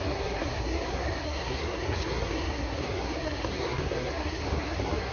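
Steady rush of water from a rocky forest stream, with a strong low rumble underneath.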